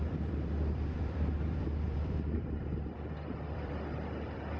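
Diesel locomotive engine running with a steady, heavy low drone, with wind buffeting the microphone.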